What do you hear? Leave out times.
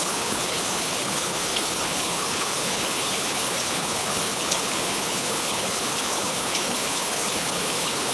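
Heavy rain falling steadily, an even hiss with a few sharper drop hits here and there.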